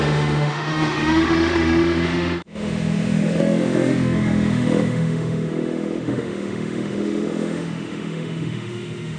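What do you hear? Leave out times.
A motor vehicle engine running close by.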